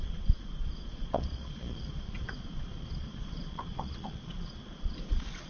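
Insects chirping in a steady high trill with a faint regular pulse, over a low rumble of wind and water and a few small clicks. Near the end a louder jumble of knocks and clatter starts as a bass is hooked on the rod.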